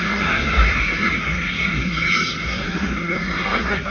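Small 50cc two-stroke scooter engines running: a steady low hum with a fainter, higher whine behind it that rises slightly partway through. Faint voices are heard near the end.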